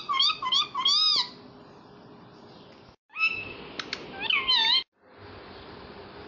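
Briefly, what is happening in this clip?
Parakeet giving a series of short, loud squawks that each rise and fall in pitch.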